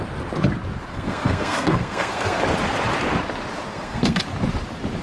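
Shallow sea water sloshing around an inflatable boat, with wind on the microphone and several knocks and thumps as people climb aboard, the loudest a little past halfway.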